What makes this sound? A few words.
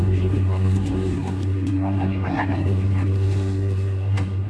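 engine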